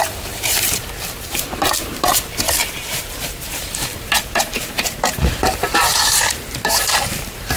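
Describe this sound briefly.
A metal spoon stirring and scraping a thick spice mixture around a large stainless steel tray: irregular clinks and scrapes of metal on metal.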